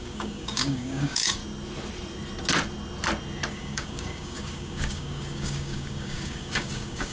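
Scattered sharp clicks and light knocks as a plastic refrigerator water line is cut with a utility knife and the old water inlet valve and tubing are handled. A faint low steady hum runs underneath.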